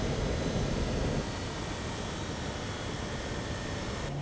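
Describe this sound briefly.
Audi car's engine and road and wind noise heard from inside the cabin while it is driven hard around a racetrack.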